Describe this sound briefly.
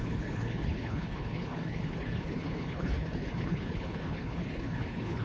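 Fire apparatus engines running, a continuous steady low drone.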